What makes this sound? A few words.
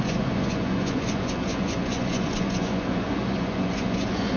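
steel brush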